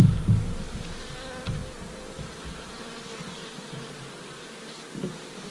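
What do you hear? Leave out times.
Carnica honeybees buzzing steadily over an open hive, with a few soft knocks as a comb frame is handled and set back into the hive box.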